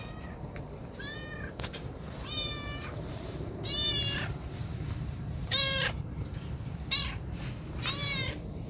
Sound effects > Animals
This is my cat meowing She is elderly and is greeting me as I arive home
meow, cat, purr, feline, greeting